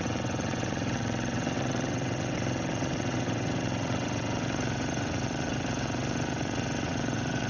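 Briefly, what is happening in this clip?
Tecumseh H30 3 hp single-cylinder side-shaft engine running steadily at low speed while its carburetor's slow-speed (idle mixture) screw is turned with a screwdriver.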